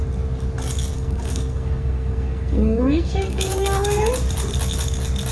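A small plastic baby rattle shaken in short spells, rattling a little after the start, about half a second in, and again through the second half. A brief drawn-out vocal sound with rising pitch comes about halfway through.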